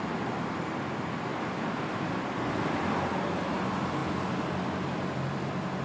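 Steady street traffic noise, with a vehicle's engine hum passing a little louder around the middle.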